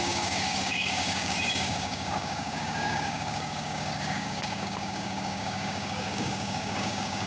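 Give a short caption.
Steady low hum of an engine or motor running, unchanging throughout.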